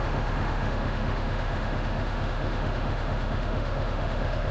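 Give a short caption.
Scania 164L 580's V8 diesel engine idling steadily through open straight-through exhaust pipes, a deep, even pulsing run.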